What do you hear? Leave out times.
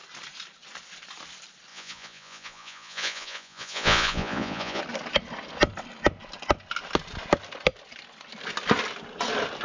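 Claw hammer striking hermit crabs on a wooden block, cracking their shells open.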